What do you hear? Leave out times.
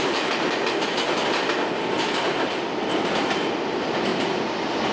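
R142A New York City subway train running through an elevated station at speed without stopping, its wheels clattering over the rail joints as the cars pass.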